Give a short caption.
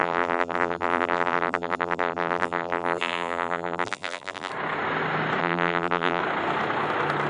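Diesel engine of a 10-ton truck idling close by, loud and steady, with a few brief clicks.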